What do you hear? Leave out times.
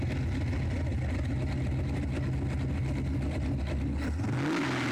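ZZ4 350 small-block Chevy V8 with AFR aluminum heads and a big cam, breathing through headers and Flowmaster mufflers, idling steadily just after a cold start.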